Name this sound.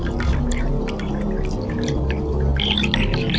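dripping water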